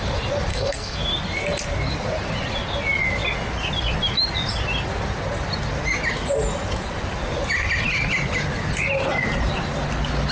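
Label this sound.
bird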